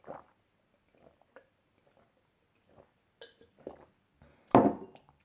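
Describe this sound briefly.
A person drinking water from a glass: a few separate swallows and gulps.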